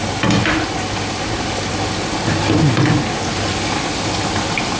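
Boiled cassava (mogo) pieces deep-frying in hot oil in a pan, a steady sizzle, stirred with a slotted spoon. Short louder sizzling bursts come about half a second in, around two and a half seconds in and near the end.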